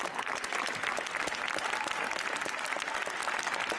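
A crowd of ice hockey fans clapping their hands: dense, steady applause.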